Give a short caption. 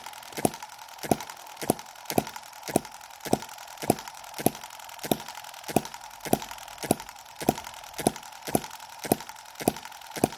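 Microcosm M17 1.6cc miniature hit-and-miss engine running.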